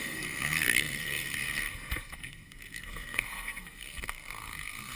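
Motocross bike engine revving up and down as the bike flies over a jump, dying away after about two seconds. Wind on the microphone and a few sharp knocks follow.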